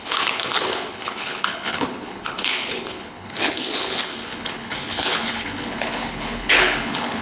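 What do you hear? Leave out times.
Paper wrapper being torn and crinkled off a roll of 10 Rappen coins, in irregular bursts, with the stacked coins clinking against each other as they are worked free.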